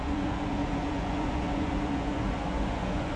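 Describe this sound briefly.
Spray booth ventilation fans running steadily.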